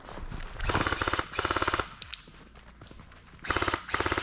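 Airsoft replica firing on full auto: four short rapid bursts in two pairs, the first pair about a second in and the second near the end.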